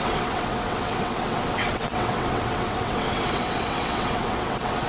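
Computer mouse clicking: about five sharp single clicks, including a quick double click about two seconds in, over a faint steady hum in a quiet room.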